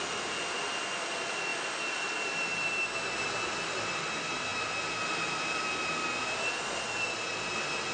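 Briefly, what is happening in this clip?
A Metabo MAG 28 LTX 32 cordless magnetic drill press runs under load as its annular cutter bores into a steel pipe, with a steady high-pitched motor whine.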